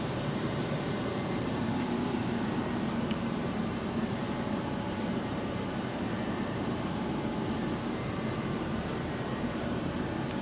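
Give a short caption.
Steady machinery noise: an unchanging rush with a low hum and a thin, constant high whine.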